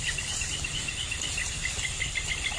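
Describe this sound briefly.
Night insects.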